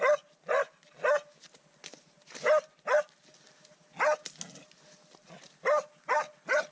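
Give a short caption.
Norwegian elkhound barking at bay at a wild boar.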